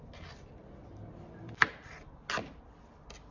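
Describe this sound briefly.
Knife cutting fruit on a cutting board.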